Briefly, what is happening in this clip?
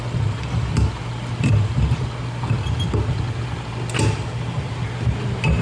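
Kitchen clatter from cooking: scattered, irregular clinks and knocks of utensils, dishes and pots over a steady low hum.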